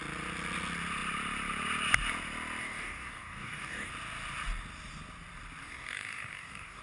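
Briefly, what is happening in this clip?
Dirt bike engine revving up and down as it rides a motocross track, heard from a camera on board.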